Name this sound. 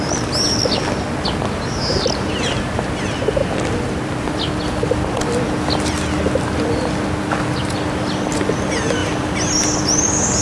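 bird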